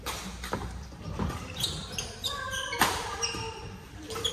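Badminton rally: sharp racket strikes on a shuttlecock come about every half second. Short high squeaks from court shoes on the floor sound in the middle.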